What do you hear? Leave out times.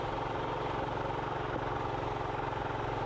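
Coleman RT200 minibike's 200cc single-cylinder engine running under way.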